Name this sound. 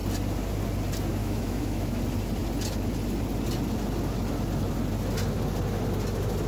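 combine harvester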